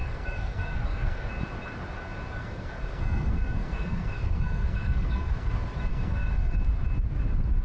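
Vintage Tait electric multiple-unit train approaching, its low rumble on the rails growing louder through the second half. Steady high-pitched tones with short, regular breaks run above the rumble and stop about two-thirds of the way in.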